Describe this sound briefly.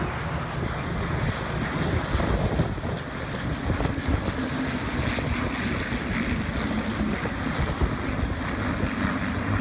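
A large formation of piston-engined propeller warbirds flying past together: a steady drone of many engines at once.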